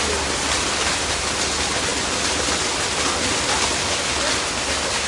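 Steady rush of falling spring water, an even unbroken splashing.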